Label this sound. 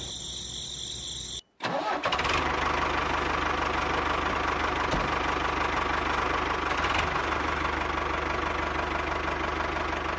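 engine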